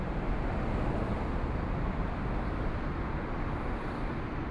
大直橋, Taipei city - Traffic Sound
Traffic Sound
Binaural recordings, ( Proposal to turn up the volume )
Zoom H4n+ Soundman OKM II